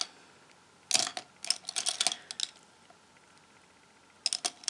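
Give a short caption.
Light clicks and taps of makeup brushes and products being handled and sorted through, coming in three short clusters.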